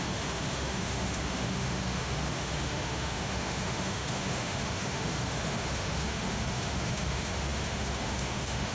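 Marel/Stork Nuova poultry evisceration line running: a steady loud mix of machine rumble and water spraying. Rapid high ticking joins in over the last few seconds.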